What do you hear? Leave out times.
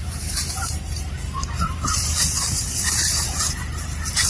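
Dry leaf litter and undergrowth rustling in short, irregular bursts as macaques wrestle on the ground, with a few faint, short calls mixed in.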